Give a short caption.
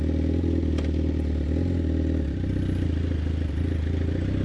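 Straight-piped sport bike engine under way.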